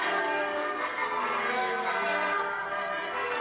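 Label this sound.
church bell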